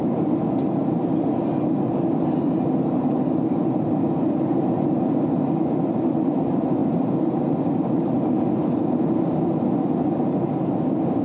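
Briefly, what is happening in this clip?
Boeing 767 cabin noise in flight, heard from a window seat: the steady low drone and rush of the engines and airflow, unchanging throughout.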